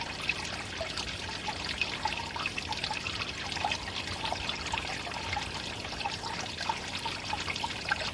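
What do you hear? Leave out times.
A valley stream's water flowing and trickling steadily.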